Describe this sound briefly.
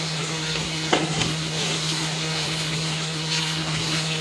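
Masala-and-cream gravy bubbling and sizzling under eggplant slices in a nonstick wok on a high gas flame, over a steady low hum.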